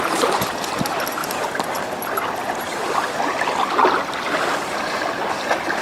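Small waves washing onto a sandy shore, a steady soft rush of water.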